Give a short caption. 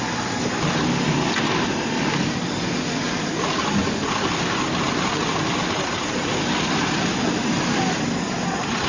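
HIGHTEX 7204-370DP heavy-duty post-bed triple-feed double-needle lockstitch sewing machine stitching thick leather, running in short spurts with stops between, over a steady hiss.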